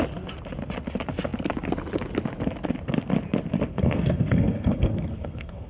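Several athletes sprinting on a paved track: a quick, uneven patter of running footsteps, busiest around the middle, after one short shout of "Aha!" at the start.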